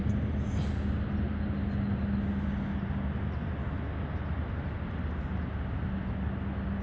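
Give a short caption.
Steady low outdoor rumble.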